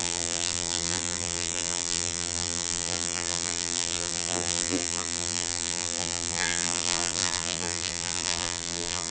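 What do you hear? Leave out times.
Steady hiss of watery curry simmering in a wok on a gas burner, with a few faint splashes and knocks as chicken pieces are dropped in.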